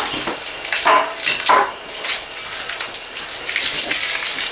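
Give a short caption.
Handling noises from setting candles into a spruce-bough centerpiece.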